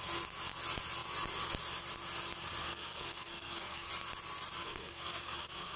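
Stick welding arc with a 7018 electrode burning steadily on a steel pipe joint: a continuous crackling hiss with a few sharp pops from spatter, about five in all.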